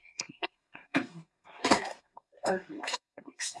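Men laughing in short, scattered bursts over a video call, with brief gaps between them.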